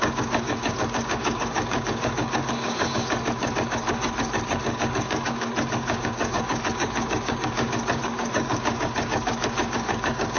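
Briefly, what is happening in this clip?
Bernina 790 sewing and embroidery machine stitching out an embroidery design: a steady, rapid run of needle strokes over the motor's even hum.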